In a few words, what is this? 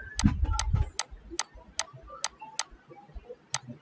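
click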